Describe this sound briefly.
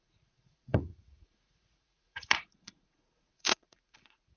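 A few short, scattered knocks and clicks against near silence.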